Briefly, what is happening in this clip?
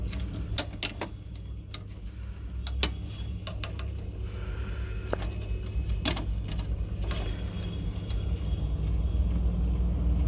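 Scattered small clicks and taps of plastic parts and a hand tool as the displaced toner-cartridge sensor lever of an HP LaserJet M1005 printer is worked back into its seat.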